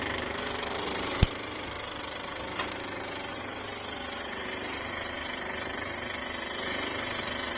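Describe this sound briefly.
Feli Model 1000 electric airless paint sprayer running steadily, its pump working to feed waterproofing oil under pressure to the spray gun.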